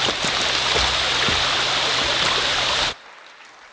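Babbling brook running steadily, cutting off suddenly about three seconds in and leaving faint room tone.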